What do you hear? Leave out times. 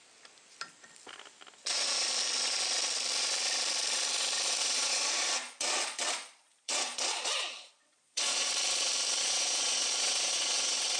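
Hose-fed butterfly air impact wrench running a quarter-inch tap into drilled holes in 1018 steel.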